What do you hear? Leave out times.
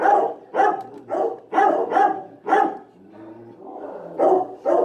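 Dog barking in rapid runs of several sharp barks, with short pauses between the runs.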